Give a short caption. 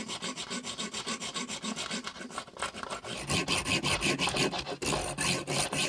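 Hand hacksaw cutting through a threaded bolt to shorten it.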